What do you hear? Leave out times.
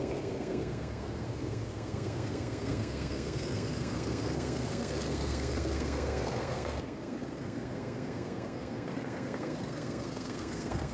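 JEP 1938 Nord autorail, an O-gauge tinplate electric model railcar, running along its tinplate track: a continuous mechanical running noise.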